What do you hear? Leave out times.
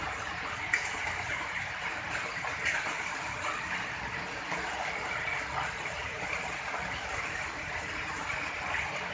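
Steady rushing background noise.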